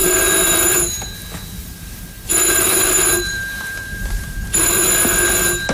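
Telephone ringing three times, each ring about a second long with a short pause between. A couple of sharp clicks follow near the end.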